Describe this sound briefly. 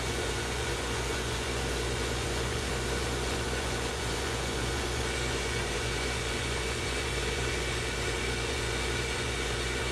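Truck-mounted borewell drilling rig running steadily, a loud even machine noise with a few steady tones.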